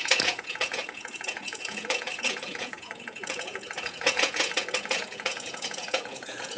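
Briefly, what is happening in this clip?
Homemade Stirling engine with a metal displacer cut from a can, running steadily with a fast, even mechanical clatter.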